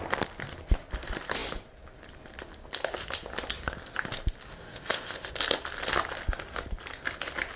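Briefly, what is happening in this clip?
Packaging of a Swedish-bitters herb mix crinkling and tearing as the bag is worked open by hand. It comes in irregular crackly bursts.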